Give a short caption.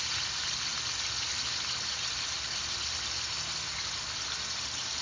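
Wet raw chicken pieces frying in hot oil in an aluminium wok.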